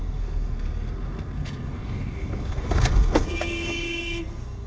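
Car running with low road rumble in the cabin. About three seconds in come a couple of heavy thumps, then a car horn sounds steadily for about a second.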